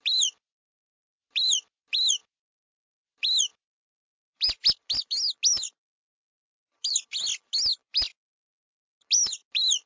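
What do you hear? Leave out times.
Rat squeaks from a stock recording: short, very high chirps, each a quick rise and fall in pitch, coming in rapid runs of two to six with silent gaps between the runs.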